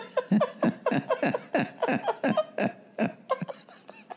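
A person laughing hard in a long run of short "ha" bursts, each falling in pitch, about three a second, growing fainter over the last second.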